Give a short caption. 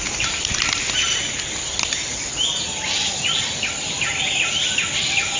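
Birds chirping over a steady high insect drone.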